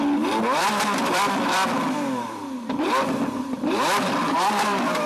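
Lamborghini Aventador V12 engine revved hard several times, its pitch sweeping up and dropping back, with sharp cracks from the exhaust between the revs.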